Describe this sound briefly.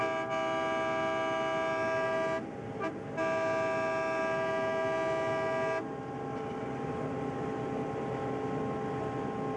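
Horn of grand-scale F-unit locomotive No. 325 sounding the grade-crossing signal: two long blasts, a short one and a final long one, a multi-note chord. Under and after it the locomotive runs steadily along the track.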